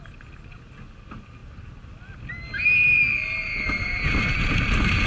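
Roller coaster train cresting the top of the lift hill and starting down the first drop: a low rumble at first, then from about two and a half seconds in riders' high, held screams, with wheel rumble and wind on the microphone building as the train gathers speed.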